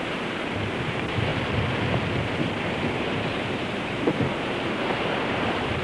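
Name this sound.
wind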